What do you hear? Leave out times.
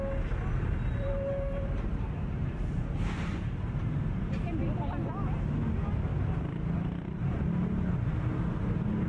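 Busy city street traffic: the engines of cars, jeepneys and motorcycles running steadily, with passersby talking.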